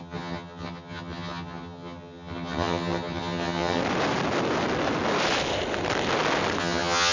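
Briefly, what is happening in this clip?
Strong rushing wind noise on the microphone of a paraglider descending in a steep spiral.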